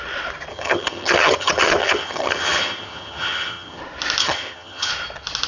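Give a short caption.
Airsoft guns firing in an exchange of fire: sharp single shots and quick bursts of several shots, coming in clusters.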